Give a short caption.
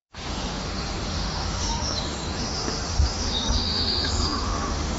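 Forest stream flowing with a steady soft rush.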